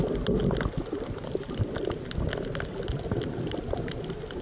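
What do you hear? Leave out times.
Underwater ambience heard through a submerged camera: muffled, steady water noise with frequent sharp clicks and crackles scattered throughout.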